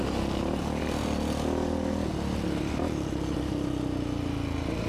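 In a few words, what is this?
ATV engine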